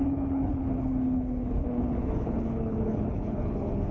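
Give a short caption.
Running sound of a JR West 201-series chopper-controlled electric train's motor car. The motor whine falls slowly and steadily in pitch as the train slows, over continuous wheel and rail rumble.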